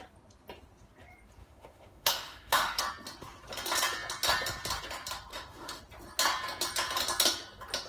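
A golden retriever eating dry kibble from a stainless steel bowl: crunching and the clatter of kibble against the metal bowl in irregular bursts, louder from about two seconds in until near the end.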